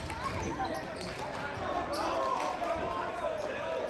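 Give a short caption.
A basketball game in a school gym: the ball dribbling on the hardwood court among players' and spectators' voices and shouts, echoing in the large hall.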